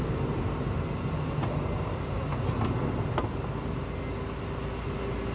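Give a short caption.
Propane roofing torch burning steadily as it heats torch-on bitumen felt.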